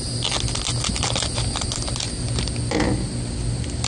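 Foil blind-bag toy packet crinkling and crackling as it is handled and pulled open by hand: a run of sharp, irregular crackles with short pauses between.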